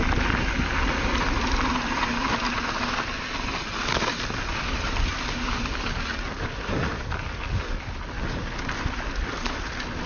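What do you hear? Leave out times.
Mountain bike riding fast down dry dirt singletrack: the tyres roll over loose dirt and the bike rattles and knocks over bumps and rocks.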